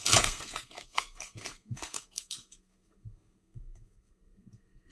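Plastic wrapper of a football trading-card pack crinkling and tearing open: a quick run of sharp rustles over the first two and a half seconds, then near quiet with a few faint ticks.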